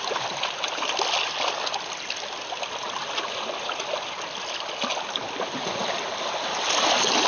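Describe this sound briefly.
Shallow sea water washing and trickling over pebbles and shoreline rocks, swelling and easing in irregular surges.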